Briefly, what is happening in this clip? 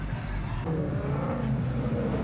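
Car engines revving hard and held at high revs during burnouts, the pitch rising and falling, with spinning tyres and crowd voices mixed in.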